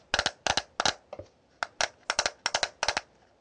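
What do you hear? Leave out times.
Fingernails on a clear plastic Canmake compact case: three short stretches of scratching.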